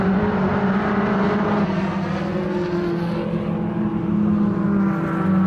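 BMW E36 Compact Cup race cars' engines running hard on the circuit, a continuous engine drone. The pitch dips over the first couple of seconds and climbs again from about two-thirds of the way in.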